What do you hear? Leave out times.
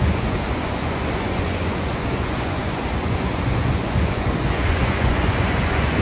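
River rapids and a small waterfall rushing over boulders in a steady, full roar of whitewater.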